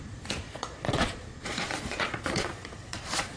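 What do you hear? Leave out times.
Hands handling balls of cotton-acrylic yarn with paper band labels on a wooden table: faint, scattered rustles, crinkles and light taps at an uneven pace.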